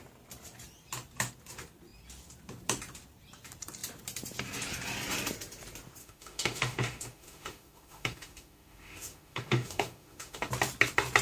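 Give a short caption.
Dusky lory hopping about a hard tabletop and nudging plastic cage-ball toys: irregular clusters of light clicks and taps.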